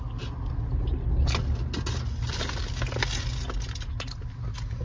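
Scattered crinkling and light clicks as a food wrapper and the phone are handled, over a low steady rumble inside a car.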